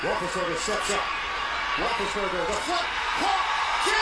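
Television play-by-play commentary over stadium crowd noise from an NFL game broadcast. The crowd noise grows a little louder in the second half as the pass is completed in the end zone.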